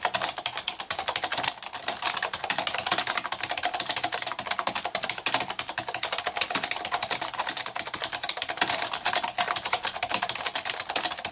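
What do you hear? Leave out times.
Fast, continuous typing on a computer keyboard.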